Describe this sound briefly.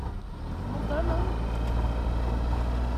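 Car driving, heard from a camera mounted on its hood: engine and road noise with heavy wind rumble on the microphone.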